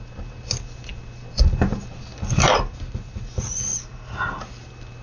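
Nitrile-gloved hands handling small plastic parts of a 1/18-scale RC crawler chassis and drive shaft: scattered clicks and rubbing, a thump about one and a half seconds in, and a louder knock a second later, followed by a short high rattling rub.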